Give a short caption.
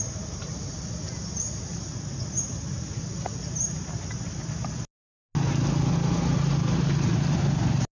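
Outdoor ambience: a steady low hum under a steady high drone.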